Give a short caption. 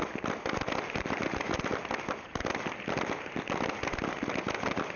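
Pistols firing rapidly on a shooting range, the shots so close together that they run into a continuous crackle.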